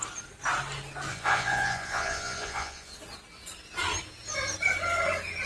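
Two faint, drawn-out animal calls, the first about half a second in and the second from about four seconds in, over a faint low hum.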